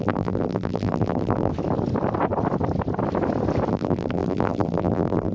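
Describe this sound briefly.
Steady wind rumbling on the microphone on a small fishing boat at sea.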